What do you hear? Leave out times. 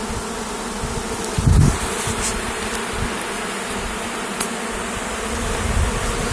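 Honeybee swarm buzzing steadily around an open hive during a swarm capture.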